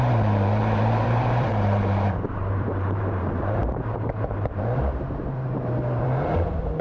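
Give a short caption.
VW Golf 8 R's turbocharged 2.0-litre four-cylinder heard through its Akrapovic exhaust in Race mode.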